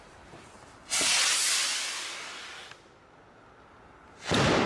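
A Zink 'long-hanging gold' firework rocket lifting off with a loud hiss about a second in that fades over about two seconds, then the bang of its burst near the end.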